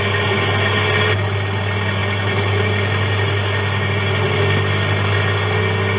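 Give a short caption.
Drive motor of an R G Mitchell Animal Rescue Ambulance coin-operated kiddie ride running while the ride moves, heard from the seat. It gives a loud, steady hum with a whine that drifts slowly in pitch.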